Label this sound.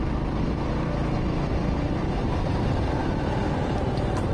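motorcycle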